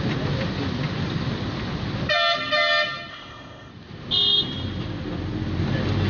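Road traffic from a moving vehicle, a steady low rumble, broken by two quick horn toots about two and a half seconds in and a third, higher-pitched horn toot a second and a half later.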